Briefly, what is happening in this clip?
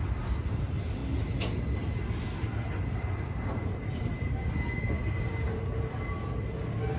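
Double-stack intermodal container train's well cars rolling past: a steady, loud low rumble of steel wheels on rail, with thin held squeals from the wheels and a few sharp clicks.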